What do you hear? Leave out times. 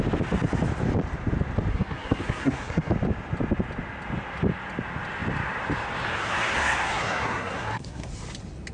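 Road noise of a moving car with wind buffeting the microphone.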